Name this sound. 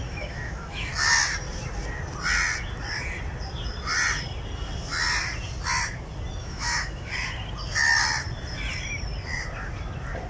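bird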